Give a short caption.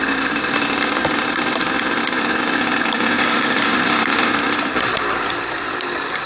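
Trail motorcycle engine running at low, steady revs.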